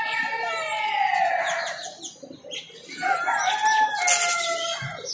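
A rooster crowing: one long call that dips in pitch at its end, then a second, shorter call with harsher, noisier sounds about three and a half seconds in.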